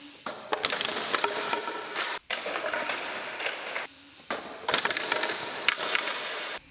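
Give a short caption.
A trials bike and its rider scraping, sliding and clattering across a hard stage floor in several short bursts that cut off abruptly, with sharp knocks of metal and tyres hitting the boards.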